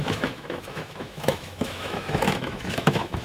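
Corrugated cardboard box being handled and cut with scissors to enlarge an opening: irregular scraping, crackling and knocks of cardboard and scissor blades.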